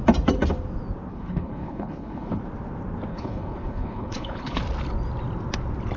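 Steady wind and water noise around a small boat, with a quick cluster of clicks and knocks of handling about half a second in. Light splashing about four to five seconds in as a large snook, held by a lip gripper, is lowered over the side into the water.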